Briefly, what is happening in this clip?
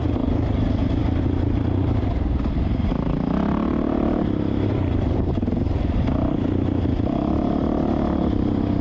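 Yamaha YZ450FX dirt bike's single-cylinder four-stroke engine running under way on a trail, its revs rising and falling with the throttle.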